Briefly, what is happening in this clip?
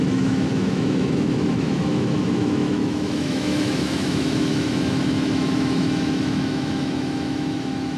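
Krone Big X 700 self-propelled forage harvester at work chopping maize, with a loud hiss that swells and falls.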